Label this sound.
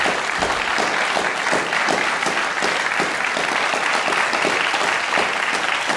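applause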